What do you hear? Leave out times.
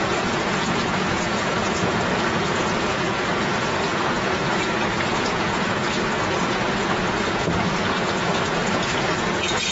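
Rain falling steadily on the roof of a small camper, heard from inside.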